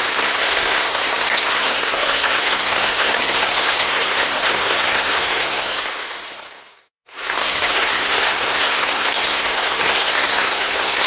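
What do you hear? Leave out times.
Steady rain hiss with scattered ticks of single drops.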